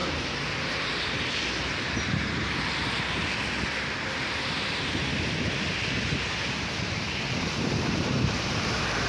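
Düwag M8C articulated tram moving off and running away along the track, mixed with steady wind rumble on the microphone.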